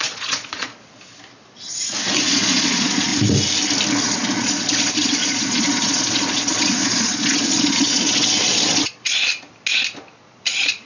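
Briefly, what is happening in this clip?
Water from a tap running into a sink.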